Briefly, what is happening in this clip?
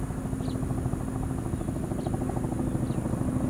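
Boeing CH-47 Chinook tandem-rotor helicopter approaching in flight: rapid, even rotor-blade beats over a steady low drone, slowly growing louder as it nears.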